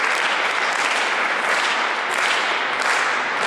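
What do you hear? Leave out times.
Audience applauding steadily, the clapping falling into a regular rhythmic beat in unison.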